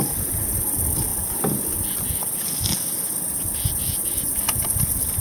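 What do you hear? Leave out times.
Bushveld ambience: a steady, high-pitched insect buzz with a low, uneven rumble underneath and a few soft knocks now and then.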